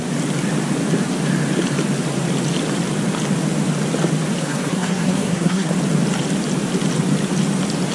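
Steady outdoor wind noise on the microphone, with small waves lapping at the water's edge.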